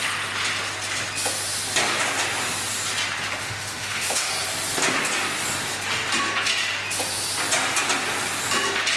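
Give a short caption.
Automatic cap-and-insert assembly machine running, with a vibratory bowl feeder, conveyor and indexing turntable: a steady low hum under a continuous clatter of parts.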